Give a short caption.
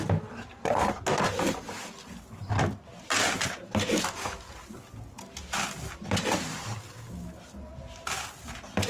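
Irregular knocks, thumps and rustling of things being handled in a small room.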